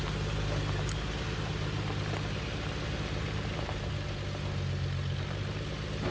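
1957 Chevrolet pickup's engine idling steadily. Near the end, a single sharp bang: the truck's unsecured battery dropping down into the engine bay.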